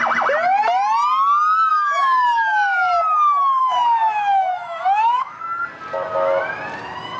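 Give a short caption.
Several emergency-vehicle sirens sounding at once, their rising and falling wails overlapping.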